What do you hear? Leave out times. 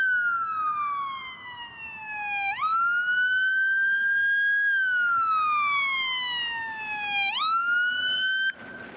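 An Essex-Windsor EMS response vehicle's siren sounding a wail as it approaches.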